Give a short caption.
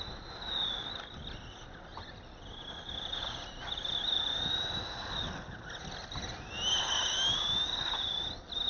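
A small 1/18-scale electric RC buggy (Dromida DB4.18) being driven on concrete: its motor gives a high whine that rises and falls again and again with the throttle, over the rasp of its tyres.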